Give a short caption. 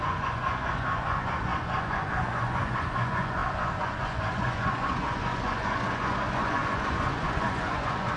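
Model train running along its track, heard close up from a camera riding on the train: a steady rolling noise of wheels on the rails, without pause.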